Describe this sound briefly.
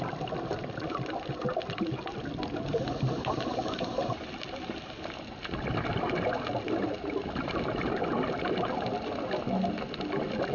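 Muffled underwater bubbling and gurgling through a camera housing, most likely a scuba diver's exhaled bubbles from the regulator.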